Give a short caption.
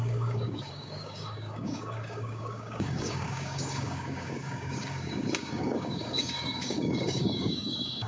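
JCB 3DX backhoe loader's diesel engine running as the machine drives along a road.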